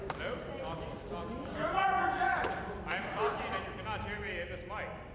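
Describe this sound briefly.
Indistinct voices of an audience calling out and talking in an auditorium, with a few sharp knocks.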